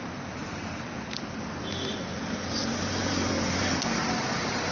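Outdoor traffic noise with a low vehicle engine hum that swells a little about two and a half seconds in, and two sharp clicks.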